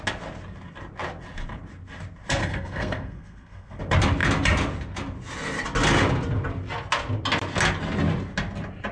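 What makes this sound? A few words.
handling noise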